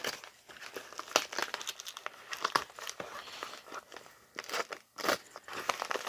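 Packaging being handled and opened by hand: irregular crinkling and crackling with small sharp clicks, a little louder around one and five seconds in.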